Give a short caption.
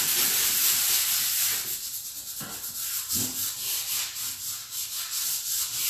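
Cloth rag rubbing over a painted wooden drawer front in repeated back-and-forth strokes, wiping back freshly applied black furniture wax.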